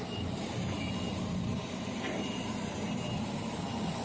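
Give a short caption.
Steady low rumble of traffic and vehicle engines, with a few faint clicks.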